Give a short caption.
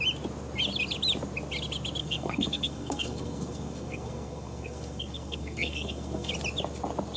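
A brood of two-week-old chicks peeping in quick runs of short high peeps as they huddle and settle to sleep.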